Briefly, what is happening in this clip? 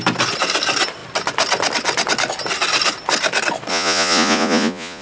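Metal hand tools working hard packed earth.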